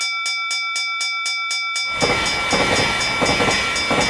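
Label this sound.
crossing bell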